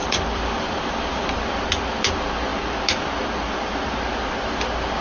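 Back-cover clips of a Samsung Galaxy Tab S SM-T800 tablet snapping loose as a pry tool is twisted along the edge: sharp clicks, a close pair near the start, two more about one and a half seconds in, another a second later and a faint one near the end. A steady low hum runs underneath.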